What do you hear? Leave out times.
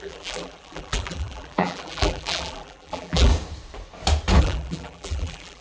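Irregular knocks and thumps, many of them heavy, from things being handled and bumped close to the microphone, with a few short bits of voice.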